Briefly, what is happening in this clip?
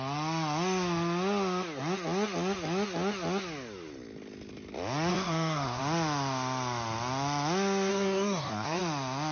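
Chainsaw cutting into a coconut palm trunk. The engine's pitch wavers up and down as it works under load in the cut.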